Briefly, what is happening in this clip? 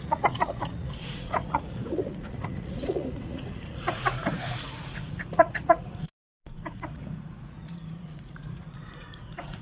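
Rooster and hen clucking in short, scattered notes over a low steady hum.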